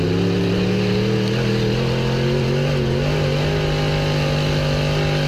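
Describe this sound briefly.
IMCA stock car's V8 engine at racing speed, heard from inside the cockpit.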